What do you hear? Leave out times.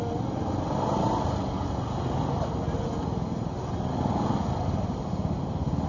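Motorbike and scooter engines running at low speed close by, a steady low rumble as they creep through a crowd, with crowd voices mixed in.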